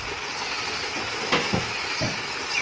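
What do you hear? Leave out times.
Kitchen tap running a steady stream of water into a plastic tub of soaked chickpeas in a stainless steel sink, with a few soft knocks.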